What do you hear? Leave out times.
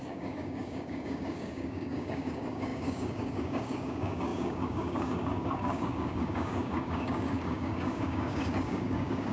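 Lionel Hiawatha O-gauge model train running on three-rail track, its wheels rumbling and clicking along the rails.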